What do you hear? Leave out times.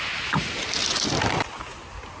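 Wire whisk beating homemade mayonnaise in a glass bowl: a rapid ticking of the wires against the glass as the oil is beaten in and the emulsion thickens.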